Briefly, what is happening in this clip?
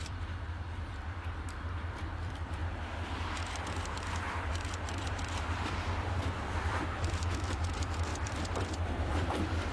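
Norfolk Southern and CSX diesel locomotives passing close by: a steady low engine rumble with wheels clicking over the rail joints, loudest as the locomotives go past mid-way.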